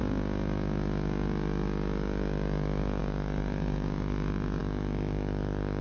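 Steady electrical mains hum with a buzz in the nest box camera's audio, a stack of fixed tones that does not change.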